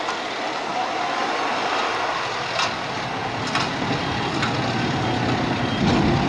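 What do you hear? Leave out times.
Cargo-handling machinery running.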